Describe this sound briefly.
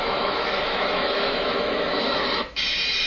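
F-35 fighter's single turbofan engine (Pratt & Whitney F135) during takeoff and climb-out: a loud, steady rushing roar.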